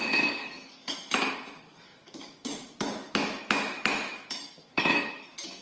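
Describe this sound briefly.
Hand hammer striking a steel bar on an anvil in runs of quick blows with short pauses, each blow ringing out; the work is held at the back of the anvil, where it is ringy.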